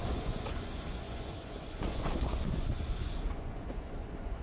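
Folding bicycle riding over an asphalt road: a steady low rumble of tyres and wind on the microphone, with a few sharp rattling knocks about two seconds in. A thin, high, steady tone joins about three and a half seconds in.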